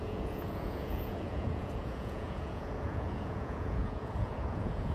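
City street traffic noise: a low rumble of passing vehicles, with a faint steady hum through the first few seconds.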